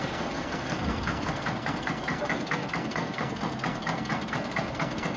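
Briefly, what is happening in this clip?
Vintage Deutz tractor's diesel engine running with a fast, even knocking beat as the tractor drives slowly past close by.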